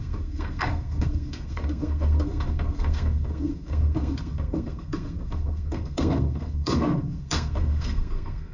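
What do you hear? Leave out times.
Metal wrenches and aluminium fuel-line fittings clicking and knocking as fittings on an aircraft fuel pump assembly are loosened and handled, with a towel rustling, over a steady low hum. A handful of sharp clicks stand out.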